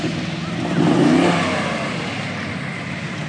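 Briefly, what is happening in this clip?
Off-road vehicle's engine revving while it sits bogged down in deep mud.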